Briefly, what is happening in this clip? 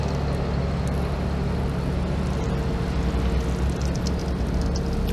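Large tractor's diesel engine running steadily at a constant speed.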